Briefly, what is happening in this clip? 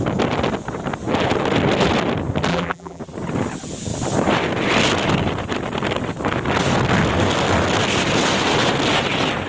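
Loud wind buffeting a phone's microphone: a rough rushing rumble that swells and fades in gusts.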